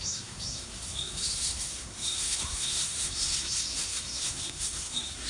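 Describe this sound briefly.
Dry wood shavings crackling and rustling as they are handled and worked in the hands, in irregular quick clicks. Small birds chirp repeatedly in the background.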